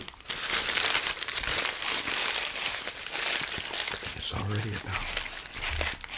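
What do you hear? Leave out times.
Paper sandwich wrapper crinkling and crumpling close to the microphone as a biscuit is folded back up in it.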